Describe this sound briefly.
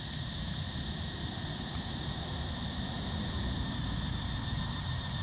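Steady droning chorus of forest insects, a constant high-pitched buzz with no breaks.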